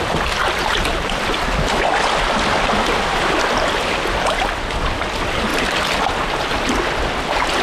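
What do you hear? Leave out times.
Sea water lapping and splashing around a sea kayak: a steady wash with scattered small splashes and drips.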